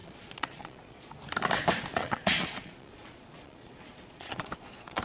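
Handling noises: scattered clicks and a few short rustles, the loudest about two and a half seconds in.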